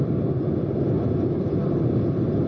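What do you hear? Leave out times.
Steady cabin noise of a Boeing 767-200 descending on approach with its flaps extended: an even drone of engines and airflow rushing past the fuselage, heard from inside the cabin.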